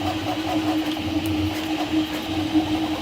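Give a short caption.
Prusa MK4 3D printer running a print at 120 mm/s. Its stepper motors hum and whine in short, shifting tones as the print head moves, over a steady hiss.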